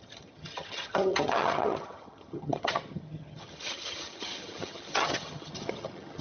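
Scattered knocks and clatter of gear and boards being handled on a wooden plank sledge, with a busy run of knocks early on and one sharp, loud knock a little past halfway.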